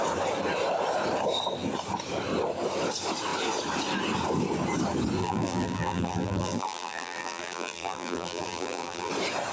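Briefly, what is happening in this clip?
Passenger train running at speed, heard from inside the carriage, its wheels clattering over the rail joints.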